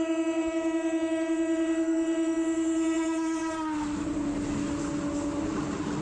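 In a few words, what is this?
train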